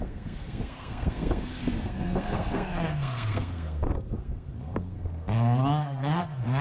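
Rally car engine passing close: the revs fall away for a couple of seconds as it comes off the throttle, then about five and a half seconds in it is revved hard, the pitch climbing and dipping as the car slides through the bend, over crowd chatter near the start.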